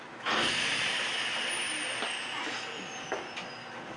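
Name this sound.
train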